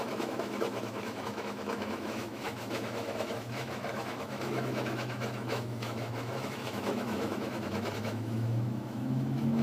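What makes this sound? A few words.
shaving brush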